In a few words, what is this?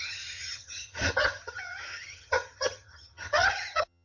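laughter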